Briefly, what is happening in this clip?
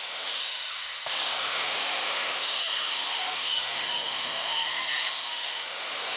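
Electric angle grinder with a Sait aluminum cutting disc cutting through 1/8-inch aluminum skid plate.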